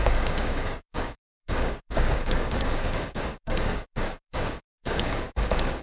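Computer keyboard and mouse clicks in about ten short bursts, with dead silence between them.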